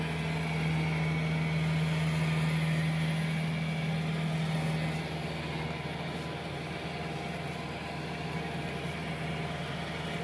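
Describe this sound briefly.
Kubota tracked rice combine harvester's diesel engine running steadily with a constant hum as the machine crawls through mud.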